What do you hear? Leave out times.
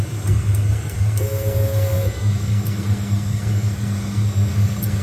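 Elegoo Neptune 4 Pro 3D printer's stepper motors moving the print head and bed, over a steady low hum.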